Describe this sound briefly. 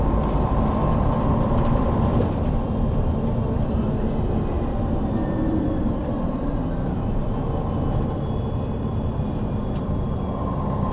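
MAN NL 263 low-floor city bus under way, heard from inside the passenger cabin: its six-cylinder diesel engine and drivetrain running with road noise, swelling and easing several times as the bus pulls and coasts. Faint high whines glide up and back down now and then.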